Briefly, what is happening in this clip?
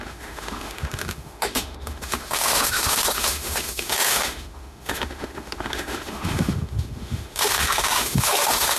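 Handfuls of coarse rock salt scattered over herring in a plastic barrel, a gritty hiss of falling crystals several times with short pauses between.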